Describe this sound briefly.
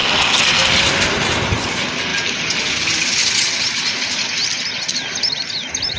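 A vehicle passing at a distance.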